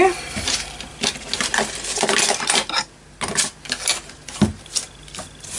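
A thin plastic protective sheet rustling and crinkling as it is pressed and smoothed flat by hand, with light taps and scrapes of handling in irregular bursts.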